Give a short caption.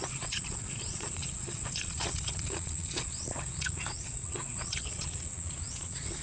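Eating by hand: scattered small clicks and crunches of fresh greens being torn, food picked from a plate with the fingers, and chewing, over a steady high-pitched insect drone.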